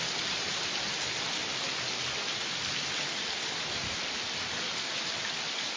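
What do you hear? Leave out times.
Heavy rain pouring steadily onto flooded road and pavement, an even hiss of drops splashing into standing water.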